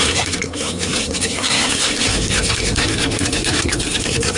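Paper towel rustling and crinkling as a wet model locomotive shell is dabbed dry and handled, with many small light clicks and taps.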